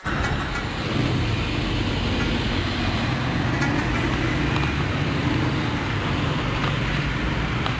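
Busy street traffic: the steady mixed sound of passing cars, buses and motorbikes, with a heavy low rumble.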